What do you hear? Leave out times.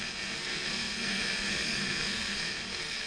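BMW F 650 GS motorcycle riding at a steady pace on a gravel road: an even engine hum under a constant hiss of wind and tyre noise.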